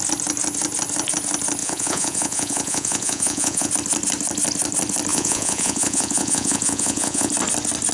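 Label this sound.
toy steam engine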